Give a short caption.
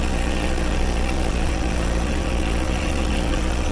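A machine's engine running steadily.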